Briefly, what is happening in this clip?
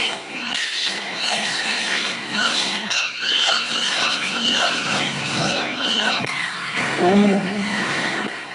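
Electric hand planer running on a jackfruit log, its motor whine dipping and rising in pitch over and over as the blades bite into the wood and ease off.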